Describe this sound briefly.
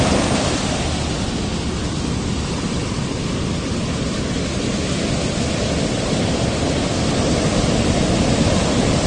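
Ocean surf.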